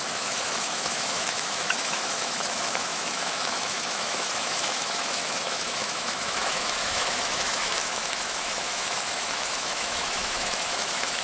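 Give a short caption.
Thin venison slices in a hoisin-sriracha marinade sizzling in a frying pan over a portable gas stove: a steady, even hiss.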